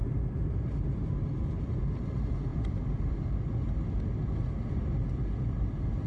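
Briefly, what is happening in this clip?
Jet airliner cabin noise while taxiing: a steady low rumble from the engines at taxi power, with a faint steady whine above it, heard from inside the cabin.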